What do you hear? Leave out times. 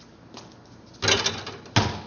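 Basketball bouncing on a concrete court as a player dribbles and shoots.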